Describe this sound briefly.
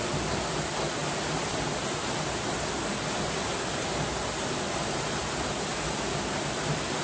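Partly frozen waterfall pouring steadily into a shallow pool, an even rush of falling water.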